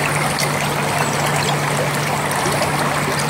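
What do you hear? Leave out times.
Small shallow stream flowing over its bed: a faint, steady rush of water.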